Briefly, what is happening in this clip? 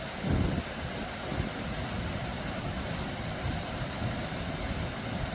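Small, low waterfall pouring over rocks into a shallow stream: a steady rush and splash of falling water with a deep rumble underneath.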